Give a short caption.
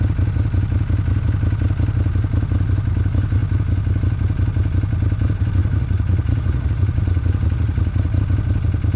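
Side-by-side UTV engines revving up and down.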